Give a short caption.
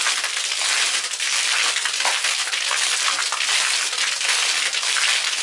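Water from a submersible arching fountain jet splashing and spattering as its broken-up stream rains down on a concrete deck and a pool. A steady hiss dense with fine crackling drops.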